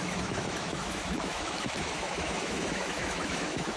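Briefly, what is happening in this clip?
Muddy floodwater flowing across the floor of a building: a steady wash of running water with small scattered splashes.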